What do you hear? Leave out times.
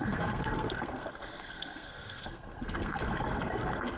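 Scuba diver breathing through a regulator underwater.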